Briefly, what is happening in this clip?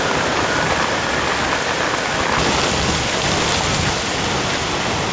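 Hurricane wind and heavy driving rain, a loud, steady rushing noise.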